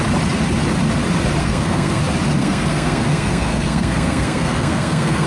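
Shallow woodland stream running over stones: a steady, even rush of water.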